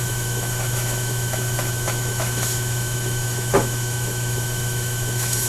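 A steady low electrical hum with faint steady tones above it, and a few faint clicks.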